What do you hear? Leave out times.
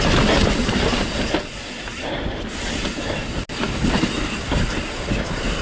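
Hardtail mountain bike rattling and clattering as its tyres run fast over a rocky dirt trail on a downhill run, with many small knocks and the rush of riding.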